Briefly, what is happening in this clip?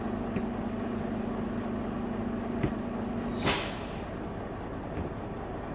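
Parked semi-truck idling, heard from inside the cab as a steady low hum.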